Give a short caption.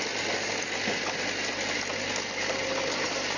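Komatsu D21P crawler bulldozer working: its diesel engine runs steadily under a rhythmic mechanical clatter with scattered clicks and knocks. Brief whining tones come and go throughout.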